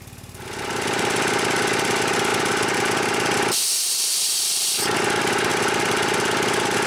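Gasoline-engine-driven high-pressure air compressor running steadily, fading in after about a second. A little past the middle a condensation drain valve is opened, and air and condensate blow out with a loud hiss for about a second before the running resumes.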